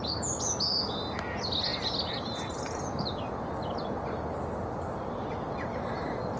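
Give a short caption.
Small birds calling: several bouts of short, high chirps and twitters, over a steady low background noise.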